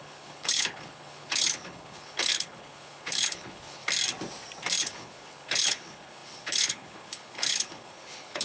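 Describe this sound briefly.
Ratchet wrench clicking as it turns a stud installer nut, drawing a new wheel stud into the hub.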